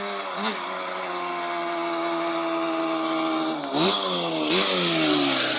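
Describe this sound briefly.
Yamaha Banshee quad's two-stroke parallel-twin engine running, growing louder as the quad approaches.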